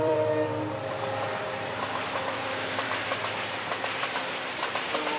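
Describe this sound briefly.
WDG4 diesel-electric freight locomotive's horn blaring as it passes.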